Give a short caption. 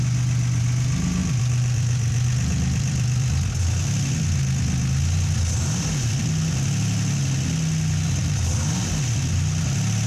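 Turbocharged car engine idling unevenly after a cold start, its low note stepping up and down. A steady high-pitched whine runs over it.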